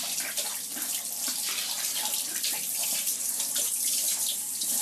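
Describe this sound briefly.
Water running steadily from a tap, with uneven splashing.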